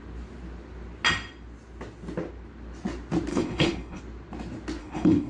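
A metal cooking pot clinks once with a short ring about a second in, followed by a run of knocks and rustling as its cardboard box is handled and opened; the sharpest knock comes near the end.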